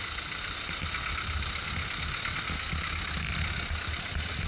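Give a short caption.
Engine of an off-road 4x4 revving and labouring as it crawls close past over a muddy track.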